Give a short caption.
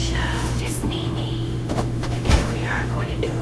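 A woman whispering, over a steady low hum.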